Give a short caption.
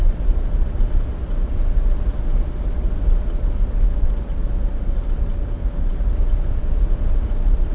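Police siren yelping.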